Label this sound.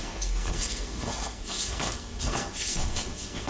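handling noise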